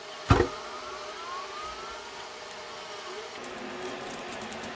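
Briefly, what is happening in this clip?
Small metal chainmail rings clinking and jingling against each other as they are handled and closed with needle-nose pliers, with a few sharp metallic clicks.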